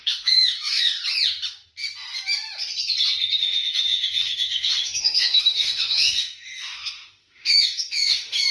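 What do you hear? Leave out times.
Many birds chirping and chattering busily and continuously, like an aviary full of small parrots.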